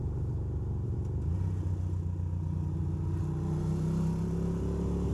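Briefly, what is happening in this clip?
2006 Ducati Monster 620's air-cooled L-twin engine running as the bike rides through city traffic, its pitch rising and falling several times as it accelerates and eases off.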